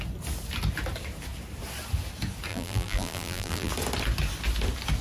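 Yorkshire terrier's paws and claws pattering and tapping on a foam floor mat and a wire pen panel as it jumps up: light, irregular taps with a few louder knocks.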